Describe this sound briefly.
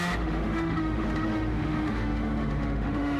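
Race car's engine heard from inside the cockpit at racing speed, loud and steady.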